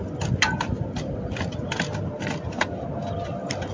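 Scattered light clicks and ticks, irregularly spaced, over a steady low rumble.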